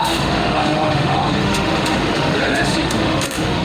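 Voices in the background over steady noise, then a few sharp crackles near the end as a stick-welding electrode strikes an arc on the steel.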